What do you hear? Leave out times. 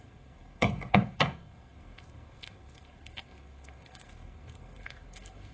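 Scissors snipping through the tip of a plastic piping bag filled with slime.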